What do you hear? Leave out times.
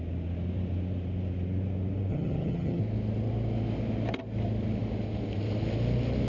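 The air-cooled flat-four engine of a 1964 Volkswagen bus pulling off road.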